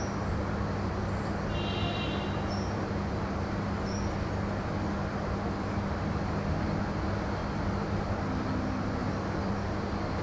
Soundscapes > Nature
040 BOTANICO AMBIENT BIRDS CITY 3
city, birds